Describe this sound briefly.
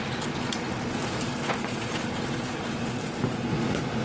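Kitchen work sounds: scattered clicks and knocks and a short beep.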